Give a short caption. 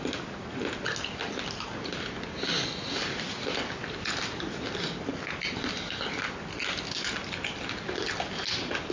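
Two people eating chicken feet and fries close to the microphone: biting and chewing with many short, sharp clicks.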